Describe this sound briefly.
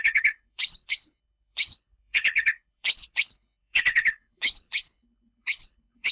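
Female cucak hijau (greater green leafbird) calling, the call used as a trapping lure.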